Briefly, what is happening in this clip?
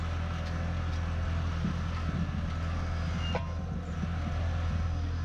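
Tractor engine running steadily under load, with a strong, even low hum, as it pulls a mole plough through the ground to lay water pipe.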